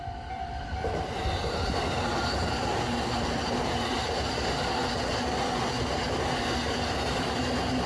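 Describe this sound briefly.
Japanese level-crossing warning bell ringing.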